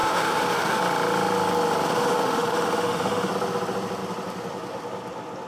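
Bench-grinder motor driving a belt-grinding attachment, running with a steady drone and then slowly winding down, its pitch and loudness sinking over the last few seconds as it coasts to a stop after the initial grind.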